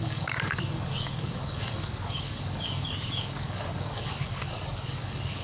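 Small birds, likely chicks, chirping in quick runs of short falling notes, loudest near the end, over a steady low hum. About half a second in, a few sharp clicks, snail shells knocking together as they are handled over the basket.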